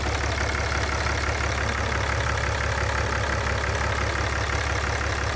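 6.7 Cummins inline-six turbodiesel idling steadily, running with new exhaust manifold and EGR gaskets and no longer leaking exhaust.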